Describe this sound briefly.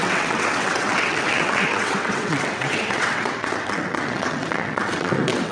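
Audience applauding steadily.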